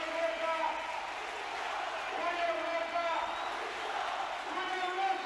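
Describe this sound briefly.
Large stadium crowd applauding and cheering, with voices shouting or chanting among the clapping.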